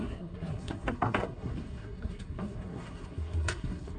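Low, uneven rumble on a small boat at sea, with a few short clicks.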